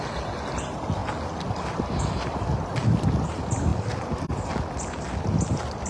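Footsteps of a person walking: a series of soft, uneven steps with light rustling, a little heavier about halfway through and again near the end.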